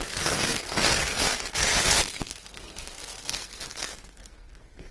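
Clear plastic packaging bag crinkling as a cap is pulled out of it, loud and dense for about two seconds, then dropping to fainter, scattered rustles.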